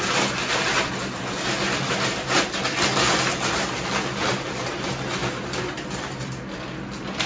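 Plastic shipping mailer and bubble wrap rustling and crinkling as a wrapped package is pulled out, a continuous run of quick, irregular crackles.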